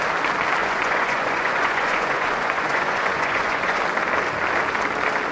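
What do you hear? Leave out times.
Theatre audience applauding, a dense, steady clapping that holds at an even level throughout.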